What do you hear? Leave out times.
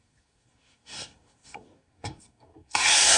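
Corded electric drill boring down through a wooden stud-wall bottom plate into the concrete slab beneath, to take an anchor.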